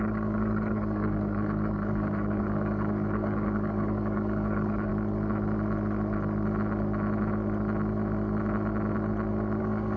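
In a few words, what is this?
vehicle engine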